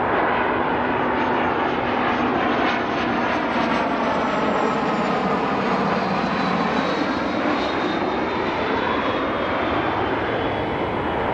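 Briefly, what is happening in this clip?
Cessna Citation business jet on final approach, its rear-mounted turbofan engines giving a loud, steady rush.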